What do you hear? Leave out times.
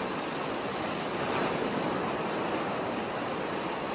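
Heavy surf of a stormy sea breaking on a rocky shore: a steady rush of churning water that swells slightly in loudness now and then.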